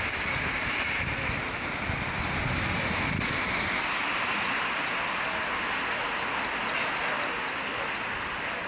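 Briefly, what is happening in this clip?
Small birds twittering in the trees, many short high notes overlapping throughout, over a faint steady background noise.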